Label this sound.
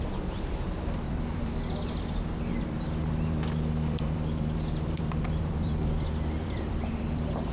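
propeller plane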